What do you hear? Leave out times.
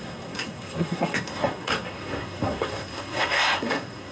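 Kitchen food-preparation sounds: scattered knocks and clatter of a cleaver and utensils on a table and board, over a faint low hum.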